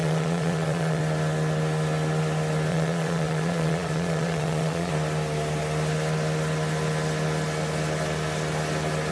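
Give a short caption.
Motorboat engine running at a steady cruising speed while towing a tube, a constant hum over the rush of the boat's wake.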